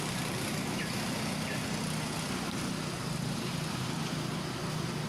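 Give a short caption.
Steady low hum under an even hiss.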